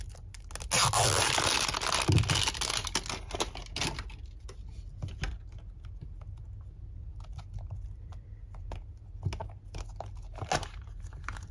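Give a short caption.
Plastic tear strip being pulled off a gacha capsule.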